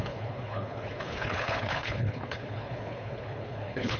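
Plastic bag of fries rustling as it is handled, with a few sharp crackles around the middle, over a steady low hum.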